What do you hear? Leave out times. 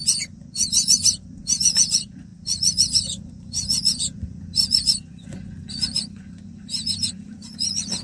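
Common myna nestlings begging.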